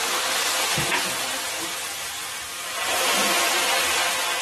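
Burma baklava sizzling with a steady hiss as syrup is ladled over it in a metal tray; the hiss swells about two and a half seconds in. Two sharp clicks of the metal ladle against the tray.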